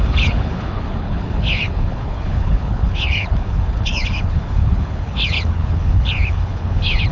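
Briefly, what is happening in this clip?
Eastern bluebird fledglings calling at the feeder.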